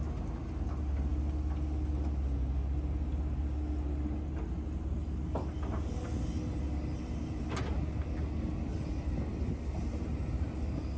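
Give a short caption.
Diesel engine of a Kobelco SK200 hydraulic excavator running steadily with a deep hum as it works.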